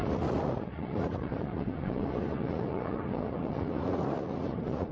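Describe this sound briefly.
A Lamborghini's engine running at high, steady revs.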